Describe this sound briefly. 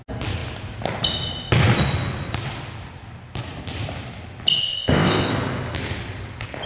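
Volleyballs being struck during passing and setting drills on a wooden gym floor.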